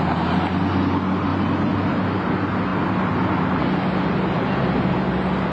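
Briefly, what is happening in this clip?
Double-decker bus's diesel engine running steadily as the bus drives slowly along the street, over general traffic noise.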